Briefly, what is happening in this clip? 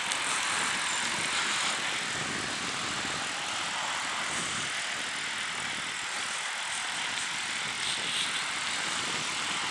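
Steady rushing noise of a bicycle being ridden along an asphalt bike path: wind on the microphone and the rumble of the tyres.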